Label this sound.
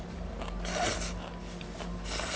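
noodle slurping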